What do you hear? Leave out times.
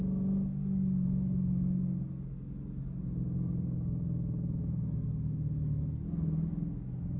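Dodge Challenger R/T's 5.7-litre HEMI V8 heard from inside the cabin while driving.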